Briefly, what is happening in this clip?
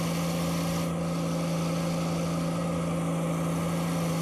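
Diesel engine of a Case crawler dozer running heard from the operator's seat, a loud steady drone.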